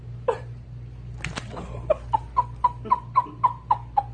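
Screech owl giving one short call, then a rapid run of about a dozen short clipped notes, roughly four a second, as its back is scratched.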